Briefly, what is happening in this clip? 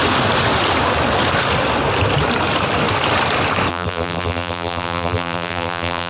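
Water washing and splashing against shoreline rocks, a steady rushing noise broken by a few brief knocks.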